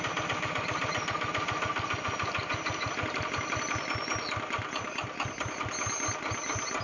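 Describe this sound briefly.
Mitsubishi 11 single-cylinder, water-cooled horizontal diesel engine running unloaded, with a steady, even, rapid firing beat.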